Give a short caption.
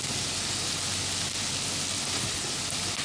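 Sliced spring onion and ginger sizzling steadily in hot oil in a wok.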